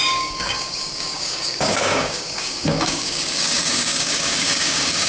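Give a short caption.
Clanks of a stainless steel pot and its lid being handled, one with a brief metallic ring.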